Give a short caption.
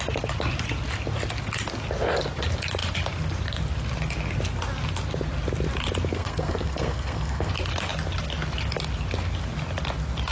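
A crowd of cats crunching dry kibble: many small, irregular crunches and clicks overlapping, over a steady low hum.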